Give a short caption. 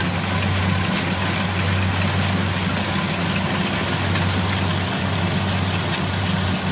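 Kubota DC-70 rice combine harvester's diesel engine running steadily under load as it cuts standing rice, growing slowly louder as the machine comes closer.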